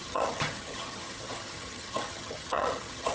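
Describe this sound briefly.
Chef's knife chopping bell pepper on a wooden cutting board.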